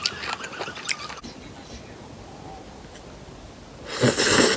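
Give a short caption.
Close-up eating sounds: chewing, with light clicks of wooden chopsticks against a ceramic plate as thin noodles are mixed into spicy stir-fried octopus and pork belly. Several short, louder bursts stand out among the small clicks.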